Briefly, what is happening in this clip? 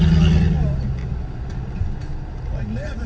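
A vehicle engine running, heard from inside a car's cabin.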